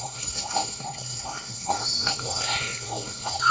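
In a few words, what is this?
monkey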